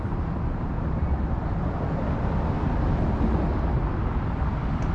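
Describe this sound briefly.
City street traffic.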